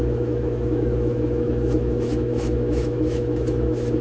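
Steady low electrical hum, with a run of soft, quick scratching strokes in the second half from a small paintbrush brushing paint onto the edge of a foam block.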